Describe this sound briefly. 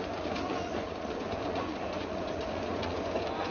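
Narrow-gauge train running along the track, heard from an open passenger wagon: a steady rumble with the wheels rattling and clicking over the rails.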